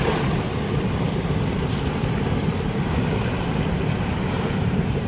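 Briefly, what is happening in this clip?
Steady rushing of water flowing through a weir gate, an even low noise with a few faint ticks.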